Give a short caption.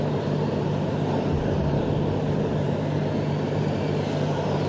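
Steady low hum with an even rushing noise, the sound of air conditioning running in a large room.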